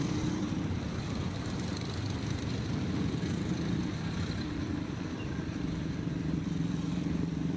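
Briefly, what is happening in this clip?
Honda scooter's single-cylinder engine running as the scooter pulls away from a stop and picks up speed.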